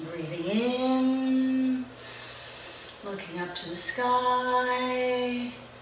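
A woman's voice chanting a long held note on the out-breath, twice, each note sliding up into a steady pitch, with a breath drawn in between.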